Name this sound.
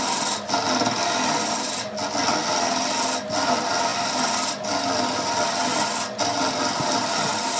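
woodworking tool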